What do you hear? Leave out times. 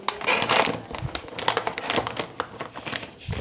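Plastic packaging crinkling as a display in a translucent antistatic bag is handled and lifted out from bubble wrap: a dense run of irregular crackles and rustles.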